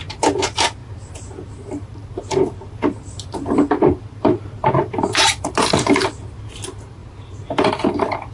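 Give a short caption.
Thin clear plastic blister tray crinkling and clicking as fingers press and handle it. The crackles come in irregular bursts with short pauses between them.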